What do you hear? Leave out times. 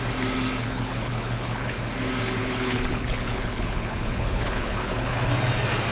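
A 1978 Ford F-150's 351 V8 running steadily at low speed as the truck rolls slowly along and pulls up.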